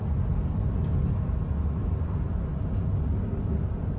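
Steady low rumble of a moving bus: engine and road noise without a break.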